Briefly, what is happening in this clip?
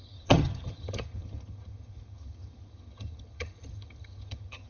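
Clicks, knocks and rattles of a hard-shell rooftop tent being unlatched and unfolded on a car roof, with its telescoping ladder being put out.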